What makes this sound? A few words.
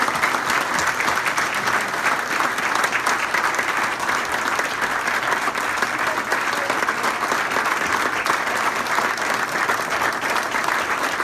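crowd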